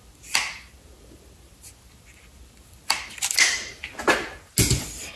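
Scissors cutting through a rubber spark plug boot: one snip about half a second in, then several more snips close together in the second half.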